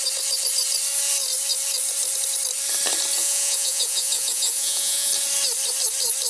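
Angle grinder running with a sanding disc over the face of a wooden board, sanding it. Its motor whine holds steady, then dips briefly in pitch again and again as the disc is pressed onto the wood, most often in the second half.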